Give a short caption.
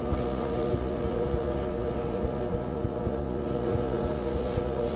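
Steady electrical hum made of several even tones.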